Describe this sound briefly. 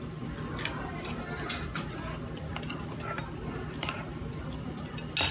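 Close eating sounds: faint chewing and mouth clicks, with a few sharper clicks.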